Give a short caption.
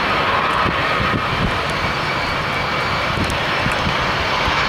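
Boeing 787-8 jet engines idling on the taxiway, a steady whine over a low rumble, with strong gusty wind buffeting the microphone.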